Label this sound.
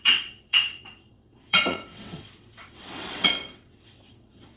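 rolling pin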